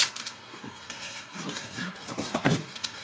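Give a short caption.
Entlebucher Mountain Dog puppies playing on a newspaper-covered floor: scattered rustling of paper and knocks of toys as they chew and tussle, with occasional small puppy noises.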